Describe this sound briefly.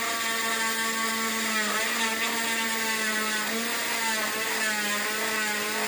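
Oscillating cast saw cutting through a lower-leg cast, with its dust-extraction vacuum running.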